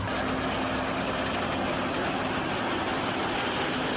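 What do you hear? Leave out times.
Massey Ferguson 520 Super II combine harvester running steadily, its diesel engine and machinery droning while it unloads grain through its auger.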